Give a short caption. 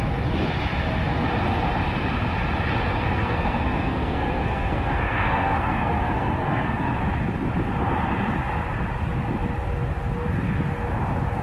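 Embraer 190's twin turbofan jet engines at take-off power as the airliner lifts off and climbs away.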